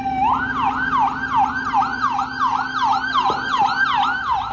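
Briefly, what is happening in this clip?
Fire engine sirens on an emergency response. After a short steady beep, there is a loud low rumbling burst.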